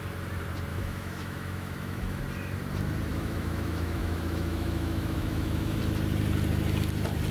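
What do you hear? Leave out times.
Honda Civic's four-cylinder engine idling steadily, growing gradually louder.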